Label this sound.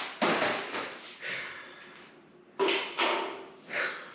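clatter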